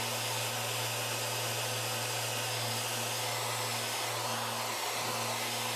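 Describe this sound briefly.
Festool Rotex RO 90 sander running steadily in eccentric (random-orbit) mode, sanding a wooden chair, with a steady low hum under the noise of the pad on the wood.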